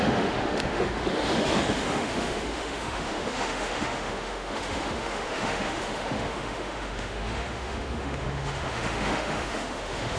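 Choppy reservoir water washing and splashing against riprap rocks, mixed with wind on the microphone; the rush swells and eases every few seconds.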